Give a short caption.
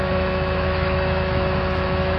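Aerial ladder fire truck running as its ladder moves: a steady mechanical hum with a held whine over a low rumble.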